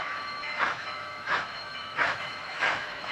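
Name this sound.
steam locomotive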